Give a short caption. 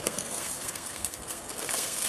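Dry branches and fallen leaves rustling and crackling in swells as brush is pulled and dragged, with scattered sharp snaps of twigs.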